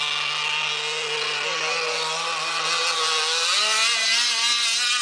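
Gas-powered Aeromarine 44 Avenger RC boat's Zenoah two-stroke engine running at speed across the water, a steady buzzing note that climbs in pitch a little past halfway as the engine speeds up.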